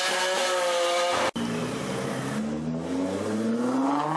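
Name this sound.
car engine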